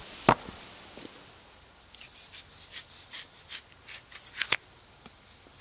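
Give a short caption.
Bark being stripped from a freshly cut maple log: a run of short, irregular crackling snaps and tears as strips pull away.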